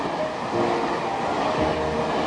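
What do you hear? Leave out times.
Chu-Kuang Express locomotive-hauled passenger train passing through the station at speed without stopping.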